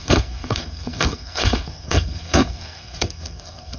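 Hand hoe chopping into the soil between peanut plants to cut out weeds: about eight sharp strikes, roughly two a second, that then stop.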